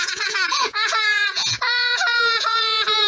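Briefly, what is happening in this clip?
Long, high-pitched acted laughter from a person's voice: rapid 'hee-hee-ha' pulses run on almost unbroken, with a few short breaks for breath.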